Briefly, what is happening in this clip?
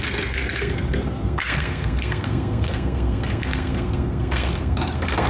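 Paper powder stick packets being torn open and crinkled by hand, an irregular run of crackling and rustling.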